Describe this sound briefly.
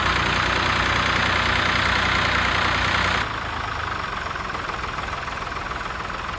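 Tractor engines running under ploughing load, the sound jumping in level and tone at each edit cut.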